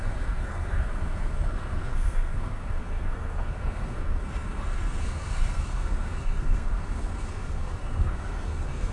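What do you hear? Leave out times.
Hino coach at highway speed heard from inside the cabin: a steady low rumble of engine and road noise.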